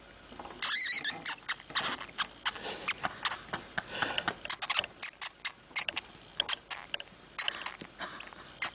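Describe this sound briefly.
Hamster making many sharp, high clicks and squeaks, coming irregularly and often in quick clusters.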